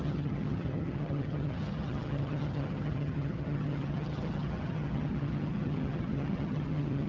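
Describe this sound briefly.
Heavy wind rush on the microphone over a Triumph Street Triple's three-cylinder engine at high speed on a track straight.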